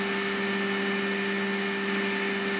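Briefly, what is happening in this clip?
Steady machinery drone and whine inside an MV-22 Osprey's cabin: several constant tones over an even hum.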